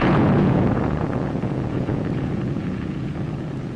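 An explosion: a sudden loud blast, then a long rushing noise that slowly fades over the next few seconds.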